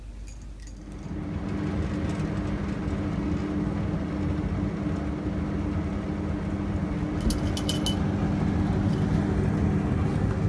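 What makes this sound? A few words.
hum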